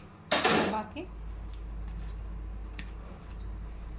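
A metal spoon scraping and clinking against a stainless-steel pot while curd is spooned over the vadas. The loudest sound is one sharp half-second scrape about half a second in, followed by a few light clinks.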